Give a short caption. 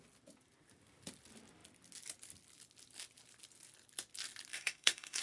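Foil wrapper of a Topps Chrome Black trading-card pack being torn open and crinkled.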